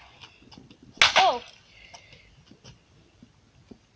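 A hatchet chops once into a plastic toy rifle lying on asphalt, a sharp hit about a second in with a brief falling tone right after it. Faint scattered ticks follow, and a quick cluster of clicks comes near the end.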